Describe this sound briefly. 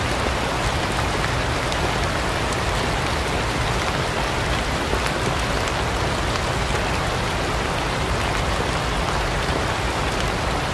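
Steady rain falling, an even hiss sprinkled with the small ticks of individual drops striking surfaces, with no thunder.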